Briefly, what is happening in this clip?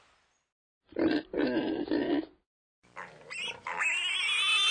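Pigs grunting and squealing in loud separate bursts.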